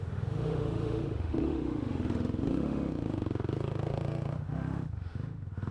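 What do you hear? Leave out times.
Dirt bike engine running under throttle.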